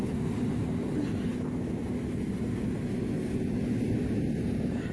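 Steady low rumble of a running engine, with a faint steady hum in it.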